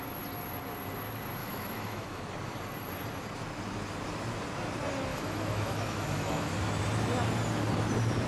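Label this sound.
traffic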